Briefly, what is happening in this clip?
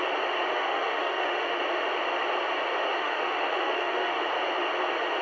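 FM radio receiver on 145.800 MHz hissing loudly and steadily while the ISS downlink is silent between transmissions.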